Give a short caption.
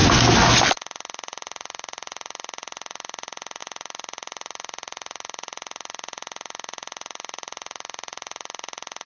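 Small clicks, taps and rustles from latex-gloved hands handling a netbook's keyboard, plastic casing and metal keyboard tray, over a steady low hum.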